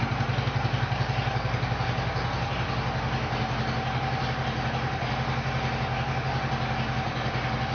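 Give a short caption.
A 2014 Harley-Davidson Ultra Classic's air-cooled Twin Cam 103 V-twin, fitted with a Vance & Hines exhaust, idling steadily with an even, fast low pulse.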